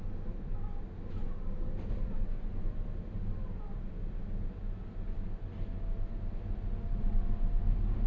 烏日區榮泉里, Taichung City - In the train compartment
In the train compartment, from Chenggong Station to Changhua Station